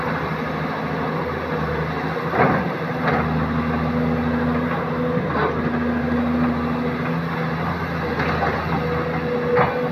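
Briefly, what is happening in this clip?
Kobelco SK200 excavator's diesel engine running, its pitch and strength shifting with the hydraulic load as the arm digs and swings.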